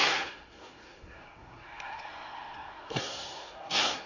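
A man's sharp breaths close to a chest-clipped microphone as he tenses into a flex: a loud exhale at the start, a shorter one about three seconds in and another at the end.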